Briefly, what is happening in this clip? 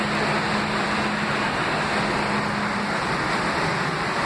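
Budd-built R32 subway train pulling out of the station: a steady rumble of steel wheels on rail and traction motors.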